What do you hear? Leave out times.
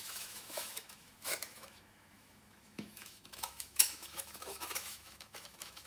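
Unboxing handling noise: a cardboard tray sliding out of its box and cardboard packaging being rubbed and scraped, with scattered light clicks and knocks.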